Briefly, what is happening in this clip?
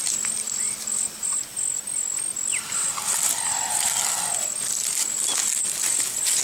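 Outdoor forest ambience.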